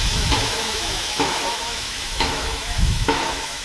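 Baldwin-built narrow-gauge steam locomotive standing with steam hissing steadily, with a short sharp tick about once a second.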